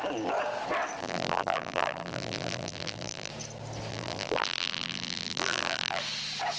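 Sled dogs yelping and barking excitedly, with several sharp cracks, the loudest about four and a half seconds in, over a low steady hum from about a second in.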